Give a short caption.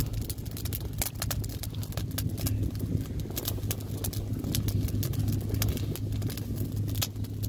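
Split-wood fire crackling and popping.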